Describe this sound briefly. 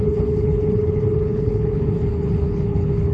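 Airbus A320's jet engines at taxi power, heard inside the cabin.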